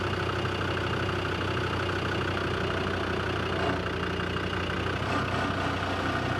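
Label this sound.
4x4 engine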